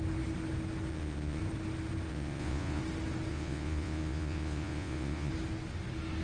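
Cabin noise of a Boeing 787-8 Dreamliner taxiing, its General Electric GEnx-1B engines at idle: a steady low rumble with a constant hum.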